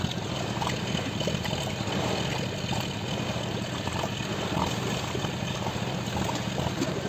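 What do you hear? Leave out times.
40 hp four-stroke outboard motor idling steadily.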